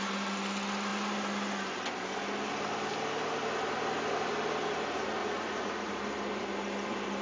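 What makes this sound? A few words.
car engine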